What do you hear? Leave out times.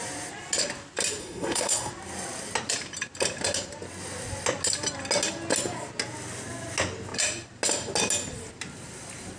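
Steel spanners clinking and knocking against nuts and metal as the bolts on a submersible pump assembly are tightened: irregular sharp metallic clicks, some ringing briefly.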